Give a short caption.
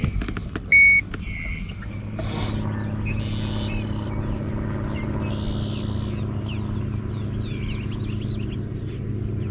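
A steady low motor hum on a bass boat, even in pitch throughout, with a few faint sharp clicks over it.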